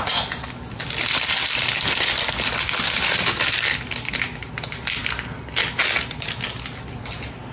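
Thin clear plastic bag crinkling in the hands as a folding knife is unwrapped from it, densest for a couple of seconds near the middle, with scattered sharper crackles before and after.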